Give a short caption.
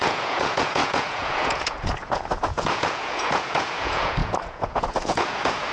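Rapid 9mm pistol fire from a Glock 17 Gen 5.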